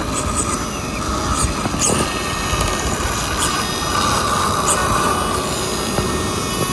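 Electric RC rock crawler's motor and gear train whining as it creeps slowly up a boulder, the whine swelling about halfway through, with scattered sharp clicks and knocks of the wheels and chassis on the rock.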